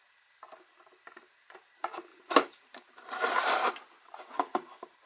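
Clear plastic display case being handled and fitted over a collectible figure's base: scattered light clicks and knocks, the sharpest about two seconds in, and a second-long scrape of plastic sliding into place a little after.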